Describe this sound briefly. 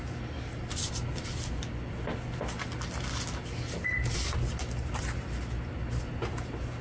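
Paper and card being handled: scattered soft rustles, taps and scrapes as a sheet of marbled paper is smoothed and a stiff lotto card is laid and pressed on top, over a steady low hum.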